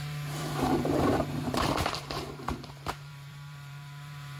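A load of slate stones sliding and clattering out of a tipped wheelbarrow: a crunching rattle for about two seconds, then a few sharp knocks as the last pieces land. A steady low hum runs underneath.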